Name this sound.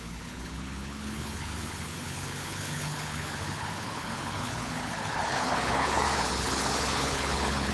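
car traffic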